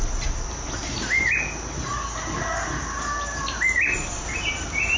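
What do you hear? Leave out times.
Forest ambience.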